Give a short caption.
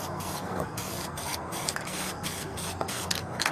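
Aerosol spray paint can hissing steadily as it lays down a base coat, with a few short sharp clicks in between.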